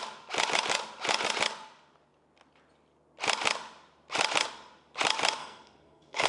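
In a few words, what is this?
airsoft gun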